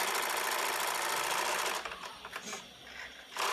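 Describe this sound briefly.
Small model steamboat steam engine running fast and steadily with a rapid mechanical chatter and a steady hiss of steam, on a dry test out of the water.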